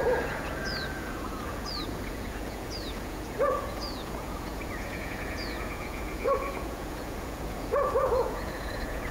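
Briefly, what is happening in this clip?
Outdoor animal calls.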